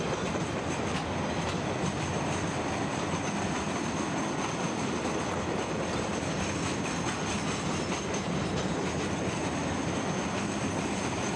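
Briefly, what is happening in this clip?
Container freight wagons rolling past close by: a steady loud rumble of steel wheels on the rails with clickety-clack over the joints and a thin, steady, high squeal from the wheels.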